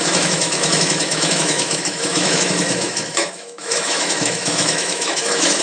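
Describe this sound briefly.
Black straight-stitch sewing machine running steadily, stitching a seam through cotton blouse fabric.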